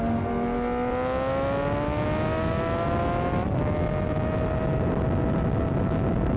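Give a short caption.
Suzuki GSX-R600 K8 inline-four engine heard from on board at speed.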